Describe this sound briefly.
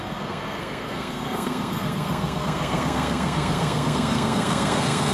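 A Direct Rail Services Class 37 diesel locomotive.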